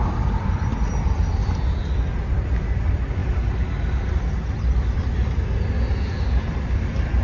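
Wind buffeting the microphone outdoors: a steady, uneven low rumble.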